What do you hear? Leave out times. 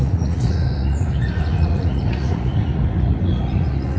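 Steady low rumble of wind on the microphone, with scattered short bird chirps over it.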